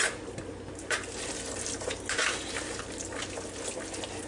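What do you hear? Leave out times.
A metal spoon taps a few times against a plastic mixing bowl. After a short pause it scrapes and stirs continuously through a thick mayonnaise-bound ham salad, with scattered clicks of the spoon on the bowl's side.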